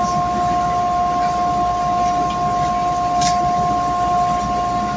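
A steady high whine holding two pitches, over a low background rumble, with one short click about three and a half seconds in.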